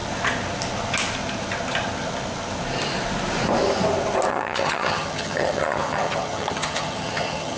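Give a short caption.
LEGO bricks clicking and clacking as they are pressed together, pulled apart and set down on a wooden table by hand: scattered sharp clicks.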